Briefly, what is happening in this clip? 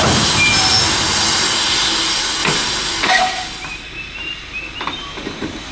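Archive recording of a Great Western steam locomotive: train noise with one sharp click.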